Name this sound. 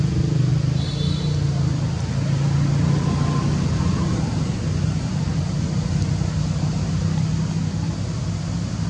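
engine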